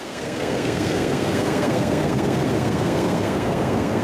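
Steady rushing room noise, fading in over the first second or two and then holding steady.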